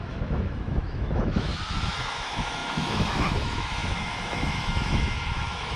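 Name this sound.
wind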